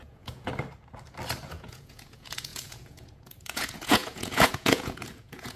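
Foil trading-card booster pack crinkling and tearing as it is ripped open by hand, with irregular crackles that are loudest about three and a half to four and a half seconds in.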